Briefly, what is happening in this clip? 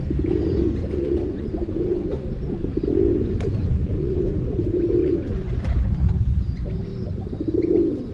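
Domestic pigeons cooing, several birds at once in a continuous, overlapping chorus.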